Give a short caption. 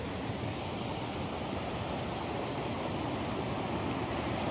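Rock Brook, swollen with Hurricane Ida's floodwater, rushing and splashing over rocks and rubble in a steady, unbroken rush of water.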